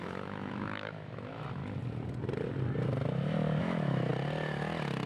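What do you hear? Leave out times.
Motocross dirt bike engines revving hard and easing off, the pitch climbing and falling again and again.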